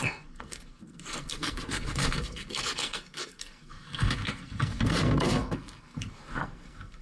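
Gloved hands and a knife working a rockfish inside a mesh net bag in a plastic crate: a run of quick scrapes, clicks and knocks, with a heavier thump and rustle about four and a half seconds in.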